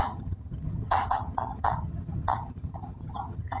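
Chalk writing on a chalkboard: a string of short taps and scrapes in an uneven rhythm, about a dozen strokes.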